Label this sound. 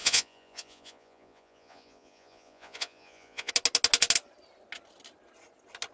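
fastening tool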